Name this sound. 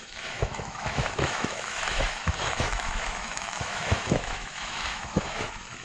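footsteps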